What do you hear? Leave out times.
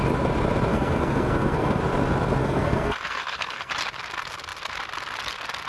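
Mercury 200 two-stroke V6 outboard running at high speed, about 45 mph: a loud, steady drone.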